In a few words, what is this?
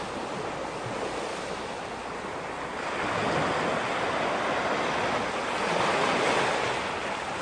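ocean waves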